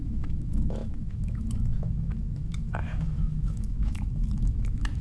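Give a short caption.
Chewing and crunching, as of something eating, with many irregular sharp clicks over a continuous low rumble.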